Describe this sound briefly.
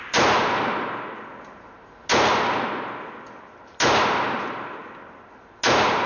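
A .45 ACP 1911 pistol firing shot after shot, each sharp report ringing and echoing in an indoor range.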